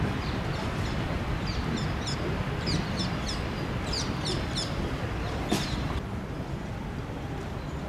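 Small birds chirping, many short high calls that sweep downward, over a steady low outdoor rumble. A sharp click comes near five and a half seconds in; after it the chirping stops and the rumble is a little quieter.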